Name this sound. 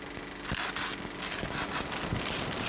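rumbling noise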